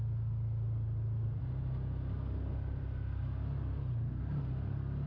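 Side-by-side UTV engine running steadily under way, heard from the driver's seat. Its note shifts about one and a half seconds in.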